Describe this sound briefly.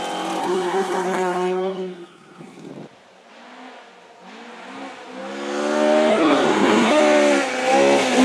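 Rally cars on a gravel stage passing one after another, four loud passes in all. Each engine is revved hard, its note dipping at each lift or gear change and climbing again.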